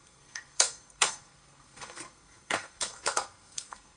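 Plastic highlighter compacts being handled: about eight sharp, irregular clicks and clacks.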